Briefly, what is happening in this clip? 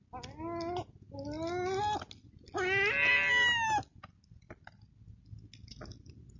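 Herring gull giving three drawn-out whining calls, each slightly rising, the third the longest and loudest; before and after them, light ticks and taps of a beak pecking rice off wooden decking.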